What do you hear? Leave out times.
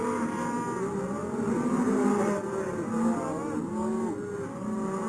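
A herd of dairy cattle mooing, many calls overlapping one another continuously.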